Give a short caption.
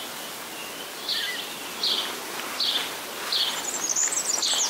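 A songbird singing faintly in short, repeated phrases.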